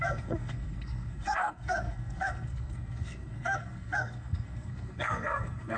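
A dog barking in short, sharp, high barks, about a dozen in uneven clusters, the loudest about one and a half seconds in.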